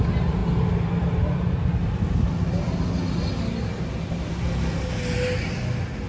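Street ambience: a steady low rumble of car traffic, with a brief higher sound a little past halfway.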